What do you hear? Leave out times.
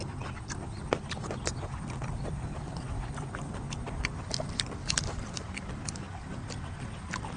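Close-up wet chewing and lip-smacking of raw shrimp in spicy chili sauce: a run of irregular sharp mouth clicks over a low rumble.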